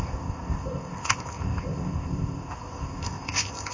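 Mute swan dabbling its bill in the shallow water and mud at the bank, feeding with soft wet squishing and nibbling sounds and a few faint clicks.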